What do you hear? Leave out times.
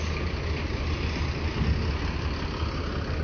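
Large diesel coach engine running as the bus moves past at low speed, a steady low rumble.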